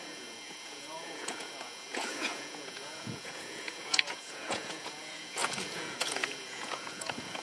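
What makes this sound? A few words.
footsteps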